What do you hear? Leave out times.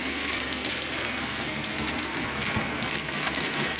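HO-scale model train running past on its track.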